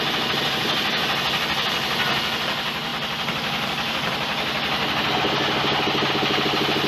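Large vertical band saw running and cutting lengthwise through a big log, its belt-driven machinery making a steady, loud sound with an even rapid pulsing.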